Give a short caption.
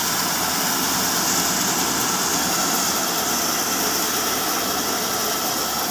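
New Holland 480 tractor's diesel engine running steadily under load, powering a grain thresher, with the thresher's drum running in a steady mechanical din as crop stalks are fed in.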